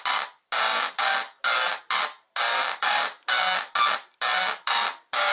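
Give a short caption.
Small DRSSTC (dual resonant solid-state Tesla coil) firing in repeated bursts, its spark streamers buzzing from the breakout wire on the topload.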